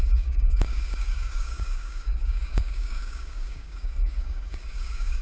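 Wind rumbling on the camera microphone during a fast ski run down a snow slope, with a few sharp knocks, the loudest about half a second in and again about two and a half seconds in.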